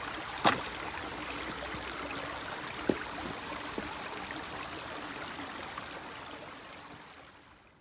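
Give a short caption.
Swollen forest creek rushing over stones, a steady water noise after heavy rain, with a few sharp knocks.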